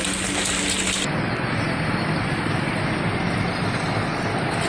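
Outdoor background noise with a dull rumble, likely street or traffic noise. About a second in, a steady hum and high crackling stop abruptly and the noise turns duller.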